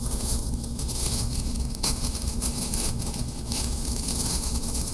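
Paper wrapping rustling and crinkling in short, irregular crackles as a small package is unwrapped by hand, over a steady hiss and a low steady hum.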